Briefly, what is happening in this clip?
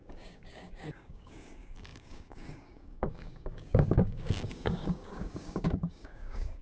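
Scattered small clicks, knocks and rubbing from seed plates and hopper parts of a garden row planter being handled.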